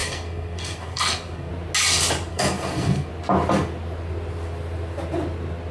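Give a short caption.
Hard plastic parts and a screwdriver knocking and clattering on a wooden workbench while an embroidery machine is being taken apart.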